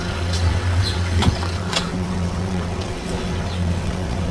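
A steady low engine hum, with two sharp clicks about half a second apart roughly a second in.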